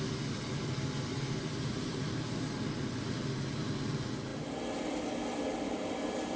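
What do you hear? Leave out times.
Beef steak sizzling as it pan-fries in oil, a steady hiss.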